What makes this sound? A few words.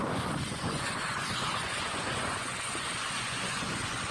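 wind and surf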